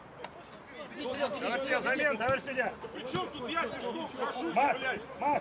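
Speech only: men's voices shouting on an outdoor pitch, a repeated "давай, давай" ("come on, come on") over other chatter.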